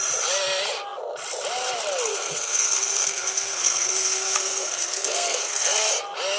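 Electric motors and gearboxes of an RC hydraulic-style excavator whining as the boom and bucket dig, each short movement a whine that rises and falls in pitch, several in a row.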